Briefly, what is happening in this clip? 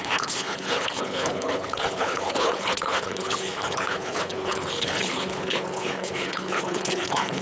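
Two dogs, a Rottweiler mix and a fluffy grey dog, play-fighting: a fast, irregular run of sharp clicks, scuffles and small vocal noises as they wrestle.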